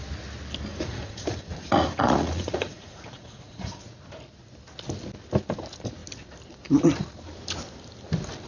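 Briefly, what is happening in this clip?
A person chewing a mouthful of pork innards and rice close to the microphone.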